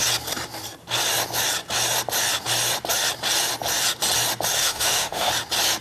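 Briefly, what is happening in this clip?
Steel scraper blade rubbed back and forth on a 300-grit diamond sharpening stone wetted with lapping fluid, held flat under an MDF block.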